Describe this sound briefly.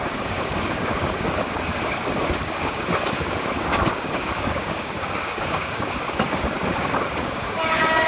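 A train running on the track.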